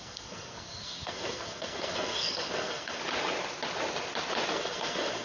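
Celebratory gunfire: a dozen or more sharp shots in an irregular string, beginning about a second in.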